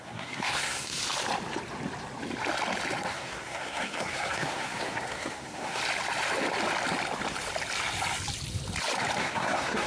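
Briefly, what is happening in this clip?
Irregular splashing and sloshing of shallow muddy water as hands grope and churn through it, keeping up almost without pause.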